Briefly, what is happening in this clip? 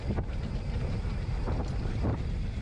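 Wind buffeting the microphone while riding a Polygon Siskiu T8 mountain bike on a dirt singletrack, with tyres rolling over the ground and scattered knocks and rattles from the bike over bumps.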